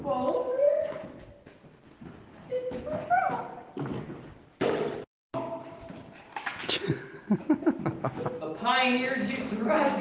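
A man's loud wordless vocal calls inside a mine tunnel, a few drawn-out gliding shouts. After a cut, a quick run of short bursts like laughter, then more voice.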